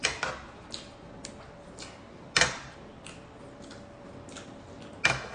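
Metal serving tongs clinking against a frying pan while food is lifted out: three sharp clicks a couple of seconds apart, with a few fainter ticks between.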